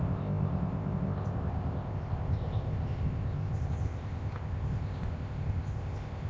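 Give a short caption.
Outdoor ambience of steady, low hum from road traffic, with a few faint, short bird chirps over it.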